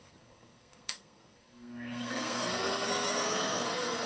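RevAir reverse-air hair dryer's suction motor starting up: from about two seconds in, a rising whine and a growing rush of air that gets steadily louder as it spins up. A single sharp click comes about a second in.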